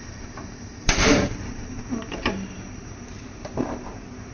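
Gas stove burner being lit: a short, loud burst about half a second in as the burner ignites, followed by a few faint clicks.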